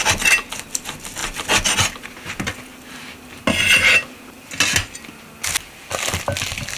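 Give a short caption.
Kitchen prep: bowls, a ladle and utensils clinking and knocking irregularly against glass and ceramic as cooked noodles are handled in a glass bowl and sauce is ladled into a ceramic ramen bowl.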